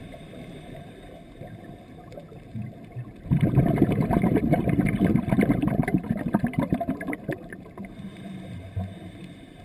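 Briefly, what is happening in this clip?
Scuba regulator exhaust bubbles heard underwater.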